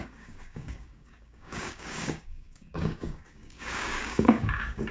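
Cardboard packaging being handled, with the inner box sliding and rubbing out of its outer box in swishing scrapes. A sharp knock comes just before the end.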